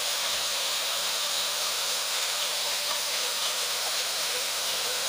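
Chili and shallot spice paste sizzling steadily in hot oil in a wok, left to fry until the paste reddens.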